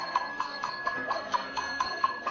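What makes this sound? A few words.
percussion instrument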